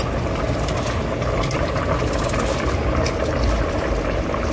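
A pot of brown stew goat simmering with a steady bubbling, with a few light clicks scattered through it.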